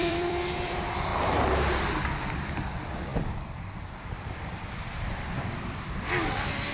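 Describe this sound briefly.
Motorcycle engine running steadily under way.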